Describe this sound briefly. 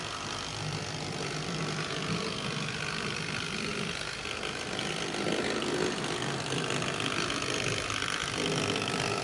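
Rivarossi 1662 model electric shunting locomotive with a Trix motor running along the track with its freight wagons: a steady motor hum and the rumble of wheels on rail.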